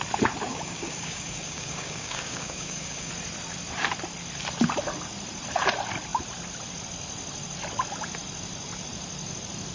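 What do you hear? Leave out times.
Cast net being hauled in from a river.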